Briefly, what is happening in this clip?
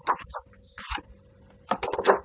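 Pages of a large hardcover comic book being turned by hand: a series of short paper swishes and rustles.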